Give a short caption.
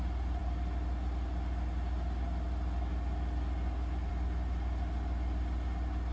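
Profilo Premium-9 front-loading washing machine in its high-speed final spin, the drum running steadily with a deep hum and an even motor whine.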